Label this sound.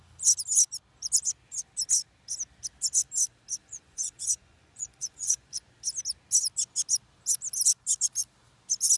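baby birds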